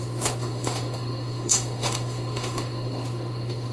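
Close-up mouth sounds of chewing a mouthful of rice and bitter gourd: a few short, sharp wet clicks and smacks, the loudest about one and a half seconds in, over a steady low hum.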